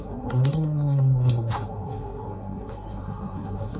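A man's short, low, wordless hum lasting about a second and a half, slightly falling in pitch, over a few faint clicks of a jar lid of hair wax being twisted and opened.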